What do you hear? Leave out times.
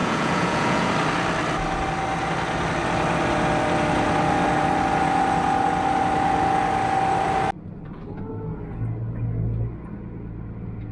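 Heavy farm machinery running during maize chopping.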